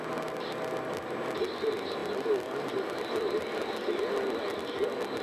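Steady road and tyre noise inside a car cruising at highway speed.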